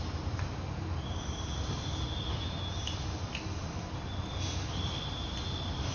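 Spoon scraping and clicking against a non-stick frying pan while scooping food, with two drawn-out high squeaks and a few sharp clicks, over a steady low hum.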